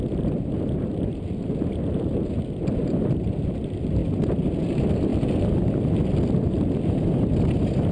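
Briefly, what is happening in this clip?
Wind buffeting the microphone over the rumble and crunch of mountain bike tyres on a dirt track, with a few scattered clicks and rattles from the bike.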